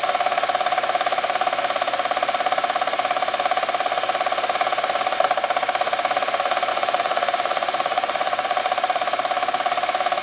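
Homemade pulse motor running at about 1,000 RPM, its pulsed coil and spinning magnet rotor making a steady buzzing whine with a fast, even pulsing rhythm. One brief click about five seconds in.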